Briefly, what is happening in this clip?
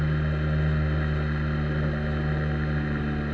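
Outboard jet motor driving an inflatable boat under way.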